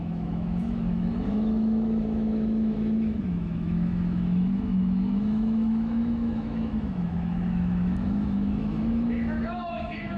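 Pickup truck engine held at high revs during a burnout, its note rising and falling every second or two as the throttle is worked, with the tires spinning on the pavement.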